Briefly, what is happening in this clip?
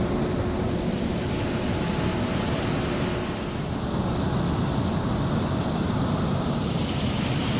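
Waterfall and whitewater of a mountain creek rushing steadily, loud throughout. Its tone shifts abruptly a few times.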